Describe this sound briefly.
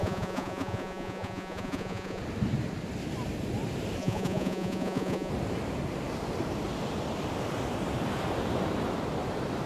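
Small sea waves breaking and washing up a sandy beach.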